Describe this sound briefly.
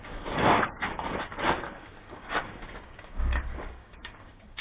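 Small parts handled by hand.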